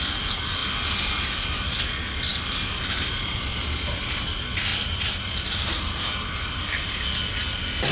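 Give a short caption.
Water from a bathroom tap running into a sink over a hand.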